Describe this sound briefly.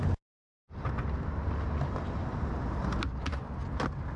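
Skateboard wheels rolling over concrete with a heavy low rumble, broken by sharp clacks of the board.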